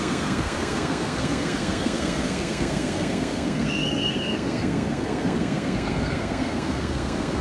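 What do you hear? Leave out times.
Ocean surf breaking and washing up over wet sand, a steady rushing wash of waves and foam.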